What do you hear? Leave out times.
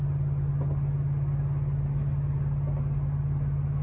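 Steady low drone of a truck's engine and tyres at highway speed, heard from inside the cab.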